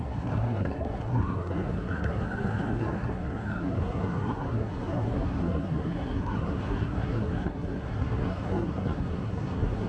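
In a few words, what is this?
siren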